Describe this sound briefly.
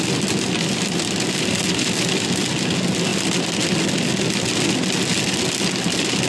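Rain falling steadily on a moving car, heard from inside the cabin, over constant road and engine noise.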